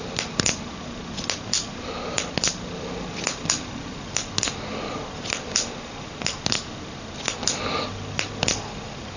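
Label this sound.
hand clicks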